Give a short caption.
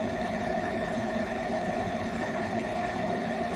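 Stain-removal spotting machine running steadily, with a steam gun hissing in bursts.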